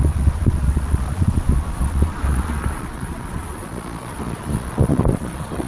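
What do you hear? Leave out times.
Wind buffeting the microphone of a handheld phone: an uneven low rumble with occasional short pops.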